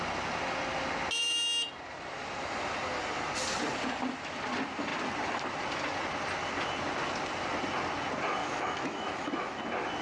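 Liebherr 946 hydraulic excavator's diesel engine running under load as it tips a bucket of soil into a Tatra dump truck's steel bed, with irregular thuds and knocks of falling earth. A short horn toot sounds about one and a half seconds in.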